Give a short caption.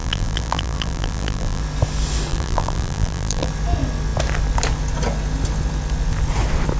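Pet rats clambering on the wire bars of their cage door: scattered faint clicks and scrapes of claws on metal.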